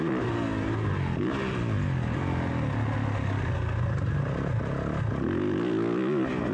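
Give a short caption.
Motocross dirt bike engine ridden hard, its note climbing and dropping again and again as the throttle is worked through turns and ruts.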